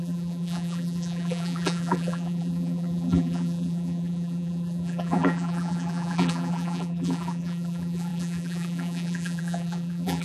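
Kitchen work while potatoes are peeled with a hand peeler at the sink: light handling noise and several sharp knocks of potatoes and utensils against the pan, the loudest about three and five seconds in, over a steady low hum.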